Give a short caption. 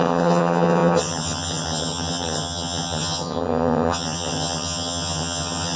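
Compressed-air paint spray gun hissing in long passes, with several brief breaks as the trigger is let off.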